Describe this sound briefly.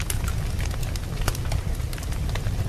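Wood fire crackling in a fireplace: scattered sharp pops and snaps over a steady low rumble, with a few louder pops standing out.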